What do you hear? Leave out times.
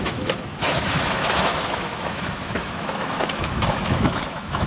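Brick and masonry rubble cracking and clattering down as a long-reach demolition excavator's grab tears at the top of a wall.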